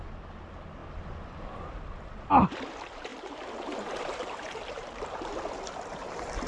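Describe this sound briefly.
River water flowing, a steady rushing hiss.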